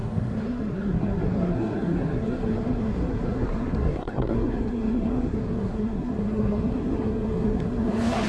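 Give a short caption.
Sportbike engine pulling hard through the gears, its note climbing with heavy wind rush on a helmet-mounted camera.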